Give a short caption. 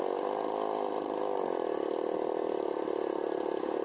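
RC model airplane engines droning steadily overhead.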